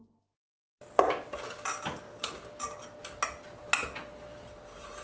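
A metal utensil clinking and scraping against a stainless-steel mixing bowl as food is stirred, with clinks about twice a second starting about a second in. A faint steady hum runs underneath.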